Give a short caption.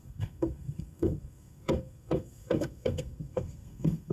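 Pretend footsteps made by tapping a small plastic toy figure's boots on a dollhouse floor.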